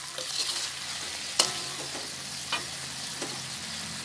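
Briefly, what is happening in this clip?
Metal spatula stirring chicken in a thick sauce in an aluminium wok: repeated sharp scrapes and clanks of metal on the pan, some ringing briefly, over a steady sizzle.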